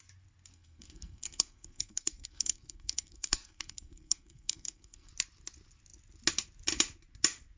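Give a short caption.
Wood fire burning in a small steel wood stove: irregular crackling with sharp pops, a few of them much louder.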